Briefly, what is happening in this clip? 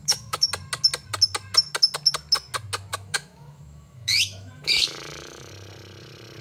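Fischer's lovebird calling.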